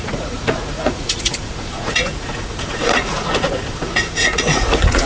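A few faint, scattered clicks and clinks of small hard objects being handled, over near silence.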